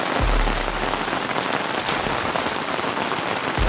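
Heavy rain pouring down onto a flooded street, a dense steady hiss, with two brief low rumbles: one about half a second in and one near the end.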